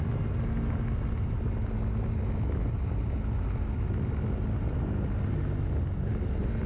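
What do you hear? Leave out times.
Naked sport motorcycle engine running hard at track speed over steady wind rush.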